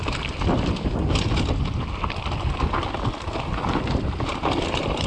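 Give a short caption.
Wind buffeting the microphone over the rattle of a mountain bike riding a rough stone trail, with many small clicks and knocks from the bike and tyres on rock.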